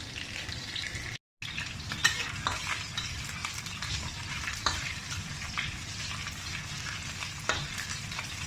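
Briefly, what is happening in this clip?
Slices of pork belly sizzling in a hot iron wok while a metal ladle stirs them, clicking and scraping on the pan. A few knocks come first.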